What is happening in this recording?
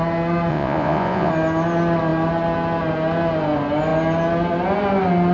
Sound effects > Other mechanisms, engines, machines
active start/ pause chainsaws in use cutting large pine tree at about 200 meters on wooded hillside. recorded with iphone sound app.
Logging, ChainSaw, Engines